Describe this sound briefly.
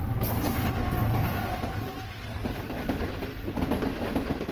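GE-built GEU-40 diesel-electric locomotive passing close at speed.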